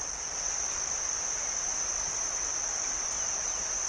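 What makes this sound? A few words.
insects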